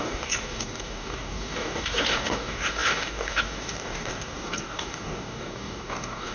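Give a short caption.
Crested porcupine chewing and crunching its food.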